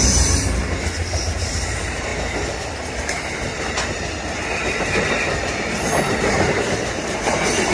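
Amtrak passenger train passing at speed close by: a steady rush of wheels on rail, with a strong low rumble from the locomotive at the start and a few sharp clacks from the wheels. The sound swells again as the rear unit passes near the end, then begins to fade.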